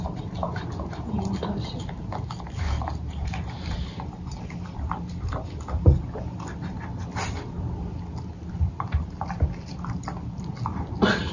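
Beagle eating from a plate: faint chewing with irregular small clicks, and one louder click about halfway through.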